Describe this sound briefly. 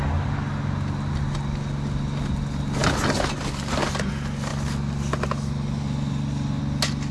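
A vehicle engine idling steadily, with rattles and clanks of scrap metal being handled and moved.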